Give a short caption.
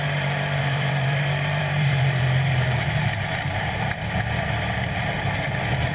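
Street stock race car engine at full racing speed, heard from inside the car.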